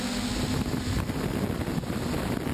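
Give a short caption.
Steady motor hum of a radio-controlled camera aircraft, heard from on board, with wind buffeting the microphone.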